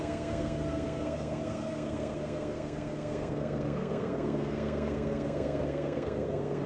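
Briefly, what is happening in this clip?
Helicopter running on the ground with its rotor turning.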